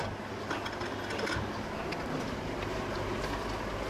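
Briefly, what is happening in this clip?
A metal spoon stirring mutton curry in an aluminium pressure-cooker pot, giving a few sharp clinks against the pot.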